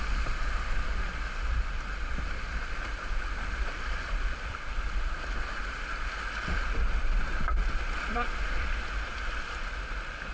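Rushing whitewater of a river in flood, heard from a kayak running rapids: a steady rushing noise with a deep rumble underneath. A single sharp knock comes about seven and a half seconds in.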